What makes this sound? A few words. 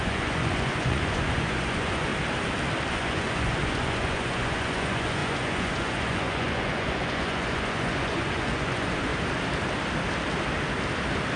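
thunderstorm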